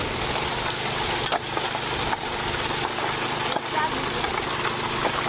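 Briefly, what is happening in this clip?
Small engine-driven water pump running steadily while its hose jet sprays water onto muddy gravel in an artisanal mining sluice.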